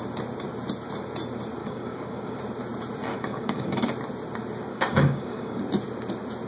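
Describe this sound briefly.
Scattered clicks and knocks of a hand screwdriver driving screws into a Holley 600 carburetor, with metal parts clinking as the carburetor is handled.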